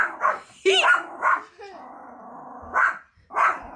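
Small chorkie dog barking repeatedly at its own shadow as if at another dog: about six barks in two bunches, with a low steady growl in the pause between them.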